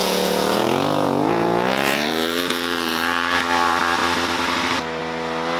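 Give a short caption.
Yamaha Ténéré 700's parallel-twin engine revving hard under acceleration, its pitch climbing through each gear and dropping at every shift, over several passes.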